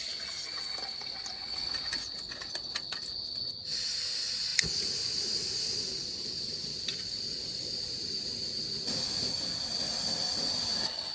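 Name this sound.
crickets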